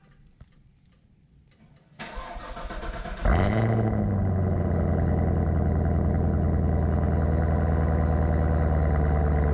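Chevrolet Camaro ZL1's supercharged 6.2-litre V8 cranking for about a second, catching with a brief rev flare, then settling into a steady, deep idle. It is heard at the exhaust tips through the stock mufflers, before a muffler delete.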